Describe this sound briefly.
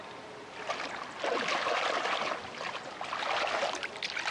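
Hands and feet splashing and squelching in shallow muddy water at a rice-field bank.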